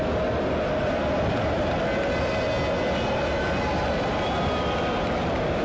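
Steady outdoor stadium ambience: a continuous noisy crowd murmur with no clear voices, joined from about two seconds in by faint high thin tones.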